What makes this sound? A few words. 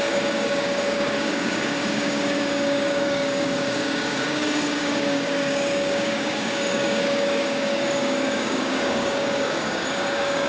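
carpet washer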